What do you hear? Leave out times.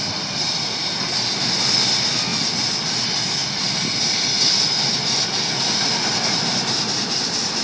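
Steam shovels working.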